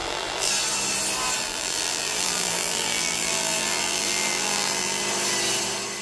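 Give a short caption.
Portable table saw running.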